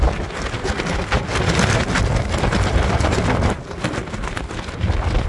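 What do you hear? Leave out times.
Very high wind gusting hard, buffeting the microphone with a loud rumbling roar that rises and falls from gust to gust.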